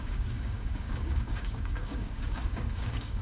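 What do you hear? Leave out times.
Nursing puppies giving many short, high-pitched squeals and whimpers as they jostle for teats.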